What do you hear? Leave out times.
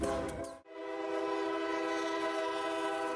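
Locomotive air horns sounding.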